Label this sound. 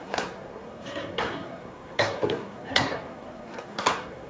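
arc welder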